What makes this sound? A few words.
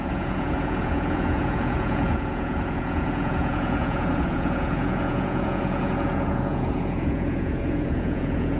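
diesel engine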